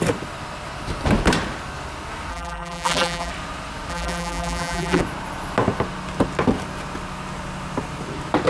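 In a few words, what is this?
power tool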